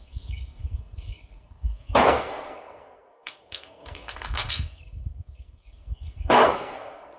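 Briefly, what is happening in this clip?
Sig Sauer P226 pistol firing single shots in a drill.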